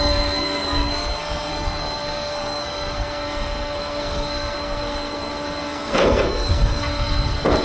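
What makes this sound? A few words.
reversing alarm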